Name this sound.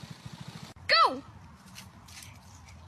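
string trimmer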